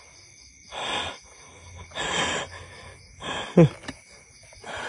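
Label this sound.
breathing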